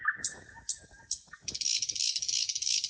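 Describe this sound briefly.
Nightingale singing.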